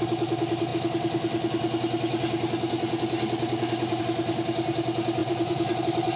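Air compressor feeding a paint spray gun, running steadily with a fast, even pulsing beat.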